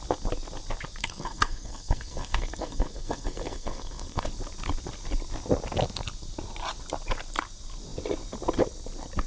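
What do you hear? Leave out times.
Chewing of slippery wide flat noodles in chili oil: a steady, irregular run of wet mouth clicks and smacks.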